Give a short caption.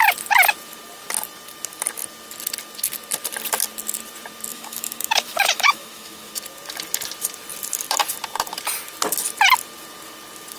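Plastic and metal parts of a Hitachi angle grinder clicking and scraping as the tool is reassembled by hand after servicing.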